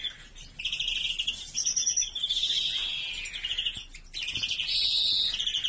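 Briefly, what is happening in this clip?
European greenfinch singing.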